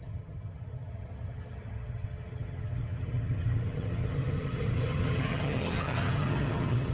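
A motor vehicle passing by, its engine rumbling. It grows louder to a peak about six seconds in, then eases off.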